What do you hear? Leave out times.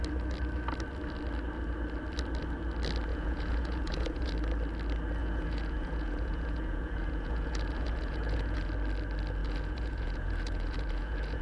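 Motorcycle engine running steadily at a low cruising speed, heard from a camera strapped to the bike, with a heavy low wind rumble on the microphone.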